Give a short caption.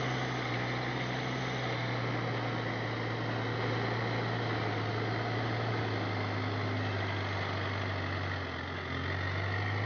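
Diesel engine of a Case 770 EX backhoe loader revving up and working hard under load as the machine pushes its front bucket into a pile of soil.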